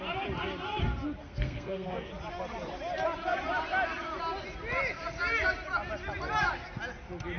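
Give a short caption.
Footballers calling and shouting to each other across a five-a-side pitch, with a few sharp thuds of the football being kicked.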